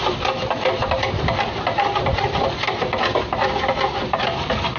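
Machete blade scraping along a green bamboo pole in quick, repeated strokes, cleaning off the branch stubs.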